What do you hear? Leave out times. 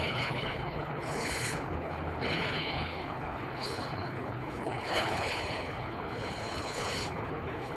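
A man breathing hard through a dumbbell set.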